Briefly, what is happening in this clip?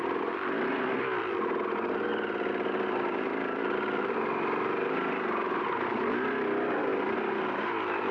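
Enduro dirt bike engine running continuously, its pitch wavering up and down a little.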